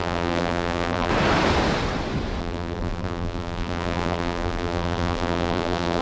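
Sea surf breaking and washing up a sandy beach, with wind buffeting the microphone. The wash swells about one and a half seconds in and again near the end.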